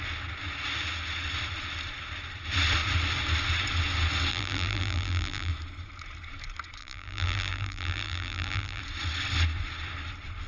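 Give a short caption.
Wind buffeting a mountain bike's GoPro microphone while the tyres roll and rattle over a rocky stone trail, with a few sharp knocks along the way.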